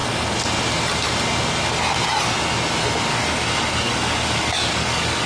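Cleaver and metal skewer tapping and clinking lightly while slicing cooked goat offal on a wooden cutting board: a few scattered clicks, the sharpest just before four and a half seconds in, over a steady low background hum.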